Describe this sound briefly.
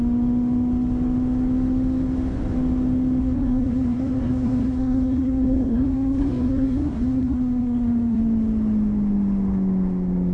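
A motorcycle engine heard from on the moving bike, over wind rush.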